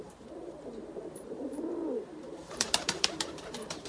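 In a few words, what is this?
pigeon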